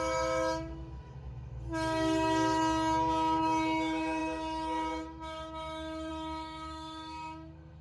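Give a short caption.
Air-powered train horn on a passing semi truck sounding a chord of several tones in two long blasts.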